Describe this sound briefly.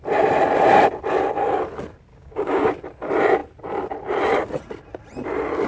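RC scale crawler truck climbing rough sandstone in stop-start throttle bursts: drivetrain whirring and tyres scrabbling and scraping on the rock.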